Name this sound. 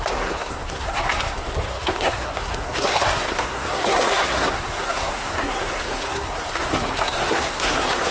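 ocean waves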